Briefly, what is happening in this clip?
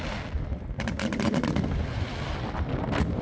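Fireworks display: a dense, continuous run of aerial shell bangs and crackling bursts, many in quick succession. Late on, a faint high whistling tone slides downward.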